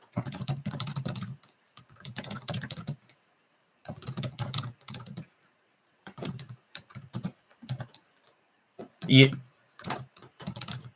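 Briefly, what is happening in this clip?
Computer keyboard typing in bursts of rapid keystrokes separated by short pauses.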